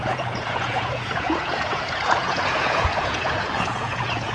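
Pond water splashing and trickling steadily with many small splashes as a crowd of catfish churns at the surface.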